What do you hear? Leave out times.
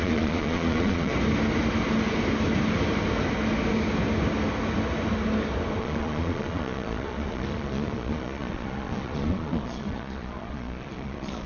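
Electric passenger train running along a station platform.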